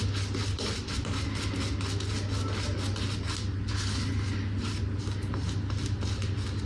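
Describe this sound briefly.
Boti N3C shaving brush working lather over a stubbled face: a soft, scratchy rubbing of bristles in quick strokes.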